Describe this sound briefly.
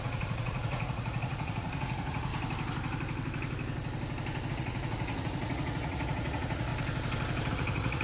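Two-wheel power tiller's single-cylinder diesel engine running steadily, a fast even chugging as the machine drives along.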